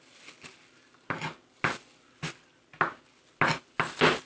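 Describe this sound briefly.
Kitchen knife cutting garlic cloves on a wooden chopping board.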